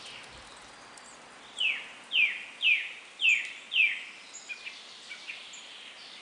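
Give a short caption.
Several songbirds singing over one another in short phrases of quick high notes.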